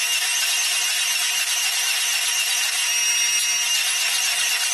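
Hydraulic forging press running, a steady hiss with a faint whine, as its dies squeeze a hot steel billet into a square bar.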